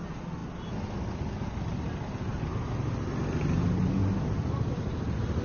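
Street traffic: car engines running in a slow queue of vehicles, with people's voices mixed in. It grows a little louder about three and a half seconds in.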